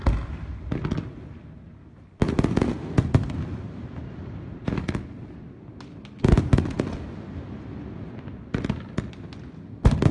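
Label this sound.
fireworks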